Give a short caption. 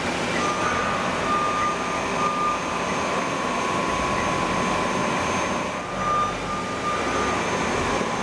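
Steady mechanical hum of shop machinery with several whining tones that drop out and come back a few times.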